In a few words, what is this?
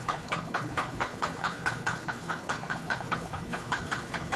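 clicking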